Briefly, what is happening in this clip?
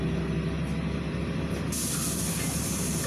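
Inside a LiAZ 5292.67 city bus driving at a steady speed: even engine drone and tyre and road noise, with a few brief rattles and knocks from the body.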